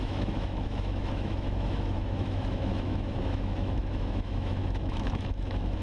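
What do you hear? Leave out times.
Steady road and engine rumble inside a closed car's cabin, with heavy rain drumming on the car.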